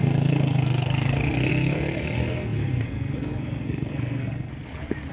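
A motor vehicle's engine running with a low, pulsing note, loudest in the first two seconds and then fading away.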